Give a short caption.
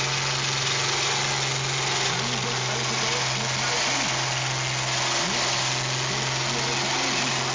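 Deutz 106 pulling tractor's diesel engine running flat out under full load as it drags the weight-transfer sled: a loud, steady drone. Its fuel injection has been modified for pulling.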